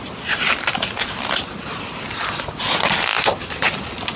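Paper page of a large picture book being turned by hand: short crisp rustles, then a louder paper rustle and flap about three seconds in as the page goes over.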